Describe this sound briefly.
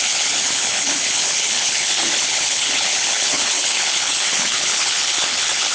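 Green chillies sizzling in hot oil in a steel kadai, the sizzle slowly fading.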